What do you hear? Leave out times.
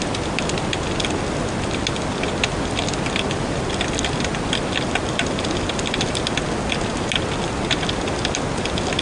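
Underwater ambience heard through a camera housing.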